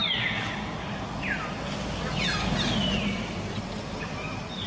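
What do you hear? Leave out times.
Birds chirping: a dense, continuous chorus of short calls, each sliding downward in pitch.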